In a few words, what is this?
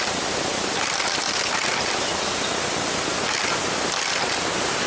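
camera shutter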